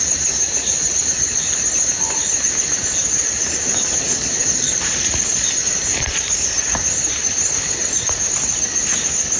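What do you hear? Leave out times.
Steady high-pitched chorus of insects such as crickets.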